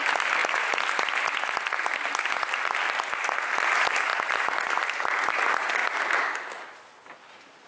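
Small audience applauding, with separate claps close by standing out, dying away about six and a half seconds in.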